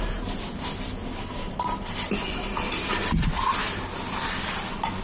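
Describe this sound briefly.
Cloth rubbing and scrubbing inside a copper bowl darkened with oxide, being polished clean.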